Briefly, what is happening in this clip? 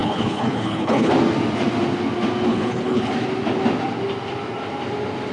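Enshu Railway electric train pulling out and accelerating: its motor whine climbs steadily in pitch.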